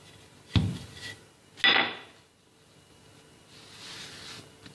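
A wooden rolling pin knocks on a granite countertop twice, a dull knock and then a sharper, louder clack about a second later, as it is laid down. Near the end comes a soft rustle of a plastic sheet being handled over the dough.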